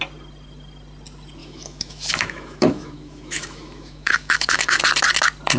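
Small metal mixing tool scraping and clicking against a plastic cup while stirring thick acrylic texture paste, a rapid run of scrapes in the last second and a half, after a mostly quiet start.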